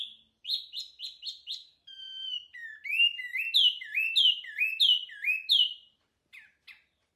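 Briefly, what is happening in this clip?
Caged wambi mini songbird singing loudly.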